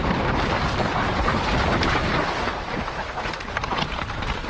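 Mountain bike riding down a rough trail: a steady low rumble of tyres over dirt and rock, with constant rattling and knocking from the bike.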